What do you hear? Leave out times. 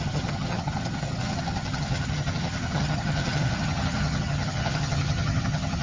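CH-47 Chinook tandem-rotor helicopter running on the ground, its twin turboshaft engines and rotors making a loud, steady, pulsing drone.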